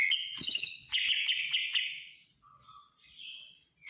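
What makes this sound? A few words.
leafbird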